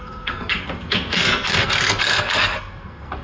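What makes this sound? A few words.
cordless drill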